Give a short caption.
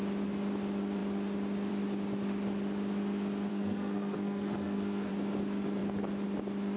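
Tow boat's engine running steadily at cruising speed, a constant drone that holds one pitch throughout, over the rush of water and wake.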